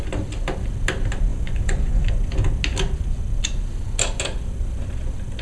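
Irregular small ticks and clicks of a screwdriver and screws as the replacement cooling fan is screwed down into its housing in the chassis, a few clicks a second at uneven spacing.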